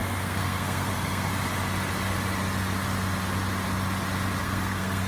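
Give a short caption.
Iveco Aifo diesel engine of a combine harvester running steadily at idle with a deep, even hum.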